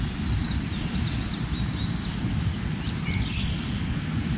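Outdoor ambience: a steady low rumble with small birds chirping again and again, one chirp louder about three and a half seconds in.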